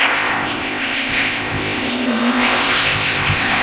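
Bombardier Dash 8 Q400 turboprop at takeoff power, its six-bladed propellers giving a steady hum over engine noise, growing louder as the aircraft rotates and lifts off.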